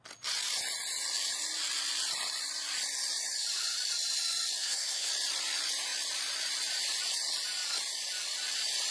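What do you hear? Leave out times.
Electric drill running with a 3/8-inch bit, grinding steadily as it widens the hole in a trimmer-rack lock bracket.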